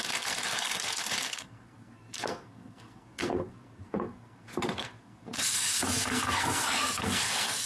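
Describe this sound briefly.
Kitchen knife cutting zucchini and carrots on a plastic cutting board.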